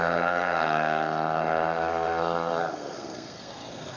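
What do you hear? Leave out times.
A 350cc-class drag-racing motorcycle at full throttle down the strip, its engine note climbing and shifting up several times as it pulls away.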